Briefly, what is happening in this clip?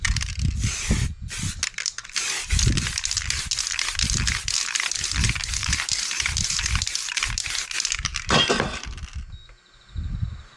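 Aerosol spray paint cans spraying in long hissing passes.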